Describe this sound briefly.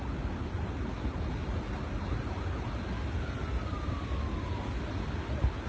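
Flash-flood torrent of muddy water rushing through a rocky wadi, a loud, steady, unbroken rush.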